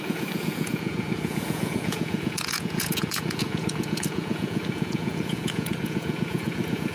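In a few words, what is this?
engine rumble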